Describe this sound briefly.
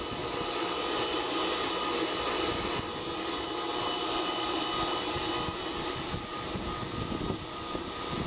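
Small wood lathe running steadily while a wooden quail call is turned on it: the motor hum under the scraping rasp of a cutting tool and sandpaper held against the spinning wood.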